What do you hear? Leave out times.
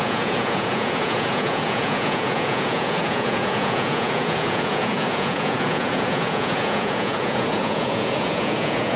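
Mountain stream pouring over a small waterfall and cascading between boulders: a steady, loud rush of water.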